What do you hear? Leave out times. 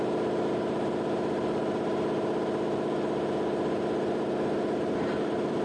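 A machine's motor or engine running steadily, a constant hum of several tones.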